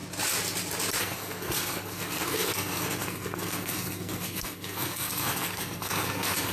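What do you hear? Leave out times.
Baking paper rustling and crinkling as it is lifted and handled, with scattered light taps and knocks on the table.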